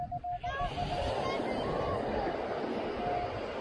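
Minelab Equinox 800 metal detector beeping rapidly on one mid pitch for about the first second, with one more short beep near the end. Underneath, a steady hiss of beach sand being scooped and sifted through a sand scoop.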